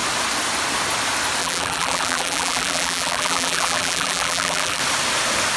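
Shallow rocky stream running over stones and a small cascade, a steady even rush of water.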